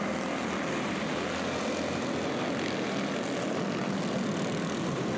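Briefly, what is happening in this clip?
A pack of quarter midget race cars with small single-cylinder Honda 160 four-stroke engines, running together as a loud, steady buzzing drone while they circle the track in a tight formation.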